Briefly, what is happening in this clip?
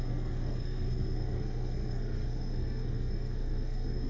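Heavy engine running steadily, the sound of a working crane: a constant low rumble with a thin high whine above it.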